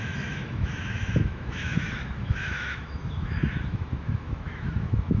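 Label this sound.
crow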